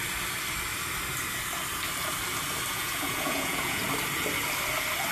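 Bathroom sink faucet running a steady stream into the basin, the water draining freely down a drain that has just been cleared of a water bottle cap.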